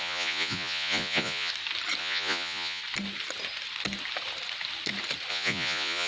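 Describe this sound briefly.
Short-handled hoe chopping and scraping into dry, gravelly earth.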